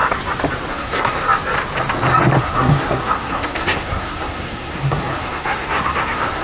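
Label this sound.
dog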